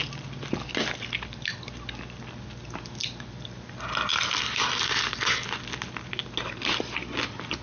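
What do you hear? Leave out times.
Close-up crunching and chewing of KFC extra crispy fried chicken: crisp breading crackling under the teeth in short bursts.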